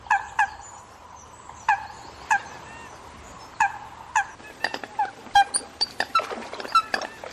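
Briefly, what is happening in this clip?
Eurasian coots calling: a series of short, sharp, pitched calls at uneven spacing.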